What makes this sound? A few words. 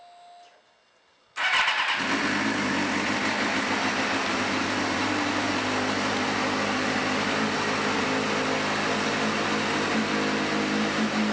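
motorcycle engine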